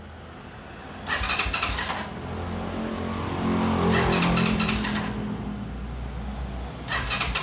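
Motorcycle electric starter cranking the engine in three bursts, the engine turning over without catching: a hidden kill switch is cutting the ignition signal from the pulser.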